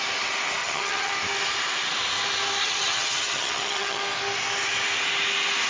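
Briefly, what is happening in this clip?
Small angle grinder fitted with a sanding disc, running steadily with a constant whine as it sands along a wooden slingshot-rifle stock.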